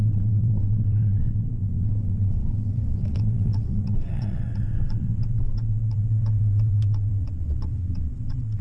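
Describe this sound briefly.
A car's engine heard from inside the cabin while driving. It runs steadily for stretches, and its pitch climbs and falls back several times as the car accelerates.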